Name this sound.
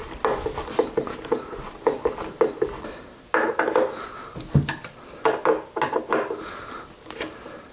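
cordless drill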